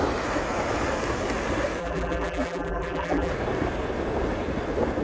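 Steady wind rushing over the microphone of a moving bicycle, an even low rumble with no distinct events.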